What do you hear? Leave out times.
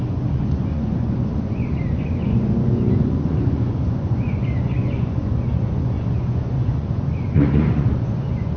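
Outdoor ambience.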